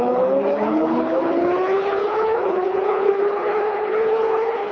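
Racing motorcycle engine accelerating hard, its note rising steadily for about four seconds and levelling off near the end.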